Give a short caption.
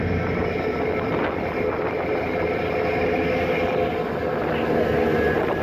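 Passenger ferry's engines running under way.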